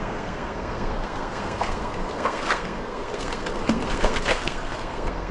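Shallow stream rippling over rocks, with a flurry of short splashes and sloshes through the middle as a hooked cutthroat trout is landed by hand.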